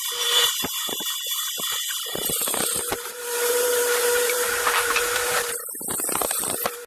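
Annular cutter in a power drill cutting a hole through steel bar: a harsh, continuous metal-on-metal scraping and chattering, with a steady tone joining about two and a half seconds in. It cuts off suddenly near the end.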